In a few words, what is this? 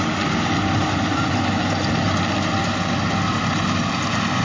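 tractor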